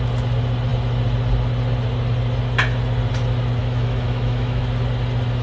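A steady mechanical hum with a low, even drone, like a kitchen fan running, and one light click about halfway through.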